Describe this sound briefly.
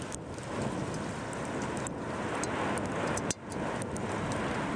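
Blocky 'a'ā lava flow advancing: a continuous dense crackling, rushing noise, with many sharp clinks and cracks as glowing blocks tumble and break.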